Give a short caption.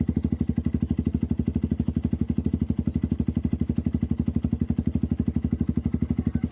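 Honda CRF150L's single-cylinder four-stroke engine idling through a Nurifumi Rocket 4 aftermarket slip-on muffler.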